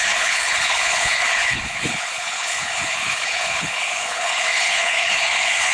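Steam locomotive approaching along the line, a steady rushing hiss with no clear beat, with a few short low thuds between about two and four seconds in.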